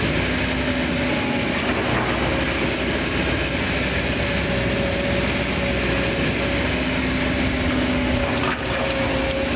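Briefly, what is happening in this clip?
Kobelco SK200 crawler excavator's diesel engine running steadily under load.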